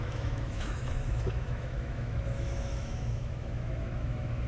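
A steady low mechanical hum, with a brief rush of noise about a second in.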